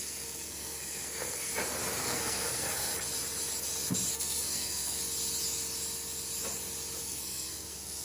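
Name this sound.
background hiss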